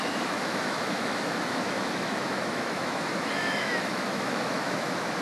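Pacific surf breaking on a sandy beach, a steady rushing wash. A brief high-pitched arching call sounds about three and a half seconds in, with a fainter one just after the start.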